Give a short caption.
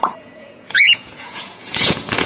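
Cockatiels moving about in a wire cage: a few short rising chirps, scattered sharp clicks and taps, and several bursts of wing flapping and rustling.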